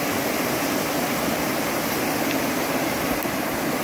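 Shallow river rushing over a rocky bed through small rapids: a steady rushing noise.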